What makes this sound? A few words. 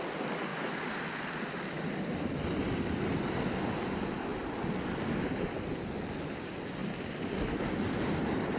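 waves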